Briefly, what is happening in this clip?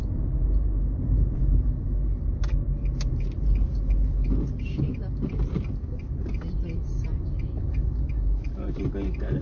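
Low, steady road and engine rumble heard inside a moving car, with scattered light clicks.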